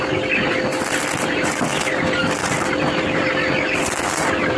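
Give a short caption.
Chickens clucking over a steady electrical hum, with short sharp crackles at irregular intervals from an electric arc welder joining steel rods.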